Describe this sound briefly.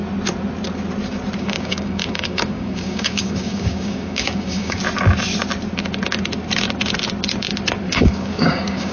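Paper pages of a small hand-held flip book riffling off the thumb in quick runs of soft ticks and flutters, with rustling as the book is handled between runs and a few louder snaps.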